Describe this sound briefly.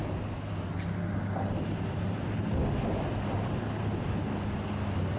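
Hydraulic excavator's diesel engine running steadily with a low hum as it demolishes a building.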